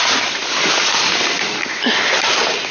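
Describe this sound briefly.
Rustling and scattered small clicks and knocks of a handheld camera being handled and carried around inside a car.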